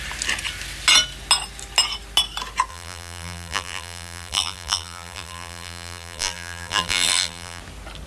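Cutlery clinking and scraping on plates as people eat: irregular sharp clinks of spoons and forks, with one louder, longer clatter about seven seconds in.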